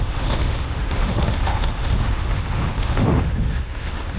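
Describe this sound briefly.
Mountain bike ridden over a trail, heard from the handlebar: a steady heavy rumble of wind on the microphone, with many scattered knocks and rattles as the bike goes over bumps.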